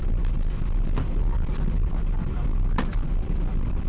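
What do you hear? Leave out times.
Airbus A380 engines at takeoff power heard from inside the passenger cabin: a loud, steady low rumble with scattered faint clicks.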